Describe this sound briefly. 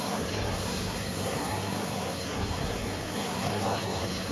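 Numatic Henry Xtra tub vacuum cleaner running steadily with its combination floor tool pushed back and forth over carpet, sucking up spilled porridge oats.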